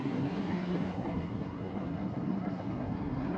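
Street ambience carried by a steady engine hum from a nearby vehicle, with a single sharp click near the end.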